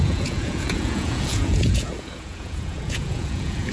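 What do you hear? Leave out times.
A car door being opened.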